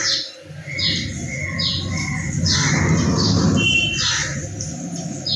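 A bird calling over and over, short calls roughly once a second, over a low steady rumble.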